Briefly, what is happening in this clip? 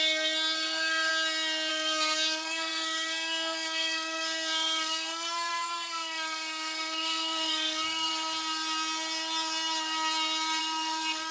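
Small corded power tool cutting into the countertop edge, its motor running with a steady high whine.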